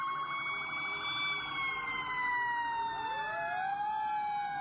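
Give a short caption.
Several fire truck sirens wailing at once, their pitches rising and falling out of step with each other.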